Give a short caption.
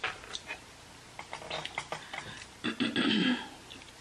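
Snow crab leg shells cracking and crackling in the hands, with wet sucking and chewing of the crab meat.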